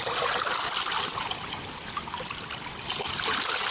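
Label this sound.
lapping waves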